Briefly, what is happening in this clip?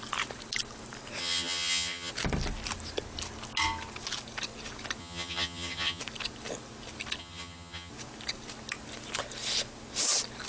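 Close-miked eating: crisp crunching and chewing of cold salad vegetables, with scattered clicks of chopsticks and a ladle against dishes.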